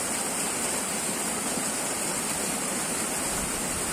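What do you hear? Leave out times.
Fast, shallow, muddy river water rushing and churning over rocks, a steady, unbroken noise.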